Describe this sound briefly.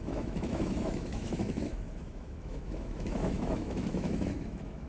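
Freight train wagons rolling past with a steady clatter of wheels on rail.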